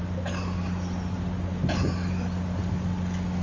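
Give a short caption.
GVB passenger ferry's diesel engines running with a steady low drone as the boat manoeuvres at the landing.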